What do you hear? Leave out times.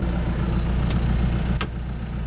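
Tractor diesel engine running, its tone changing abruptly a few times.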